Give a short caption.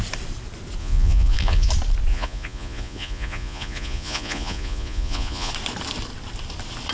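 Irregular crunching footsteps in snow.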